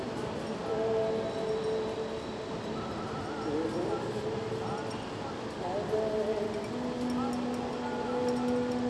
Soundscapes > Urban
Loud India (Puja time, night flow) Uttaranchal India Rishikesh Swargashram
Sound recorded in India where I explores the loudness produced by human activity, machines and environments in relation with society, religion and traditional culture.
bells, Hindu, Hinduism, Temple, Yoga